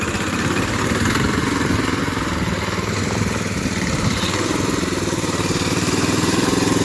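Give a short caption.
Small engine of a power weeder rigged for potato work, running steadily and growing gradually louder.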